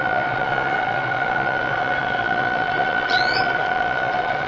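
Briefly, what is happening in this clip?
A continuous steady high tone, like an alarm, holds unbroken throughout.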